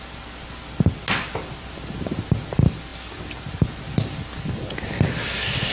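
Scattered knocks and taps from a handheld microphone being picked up and handled, with a short rustle of paper near the end.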